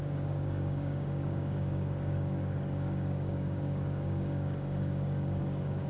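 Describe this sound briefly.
Honda Supra 125 motorcycle engine, converted to drive a small boat, running steadily at high revs under way. Its tone changes abruptly a few times but never rises or falls in pitch.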